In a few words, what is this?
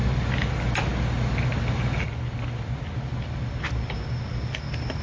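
scooter parts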